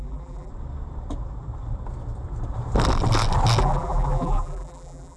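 Low engine and road hum inside a car cabin. About two and a half seconds in comes a sudden loud jolt with clattering and rattling that lasts under two seconds, then the hum goes on.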